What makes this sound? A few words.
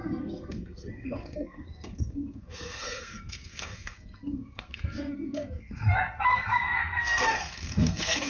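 rooster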